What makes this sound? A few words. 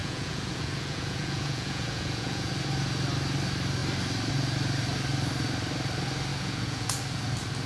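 engine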